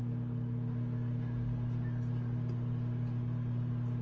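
Microwave oven running with a steady low electrical hum while white chocolate chips melt inside.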